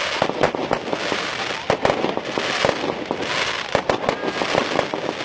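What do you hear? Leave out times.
Aerial fireworks bursting overhead.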